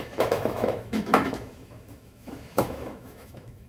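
Handling noise on a workbench: a sharp knock at the start, then rustling with a few more knocks, and one more knock a little before the end.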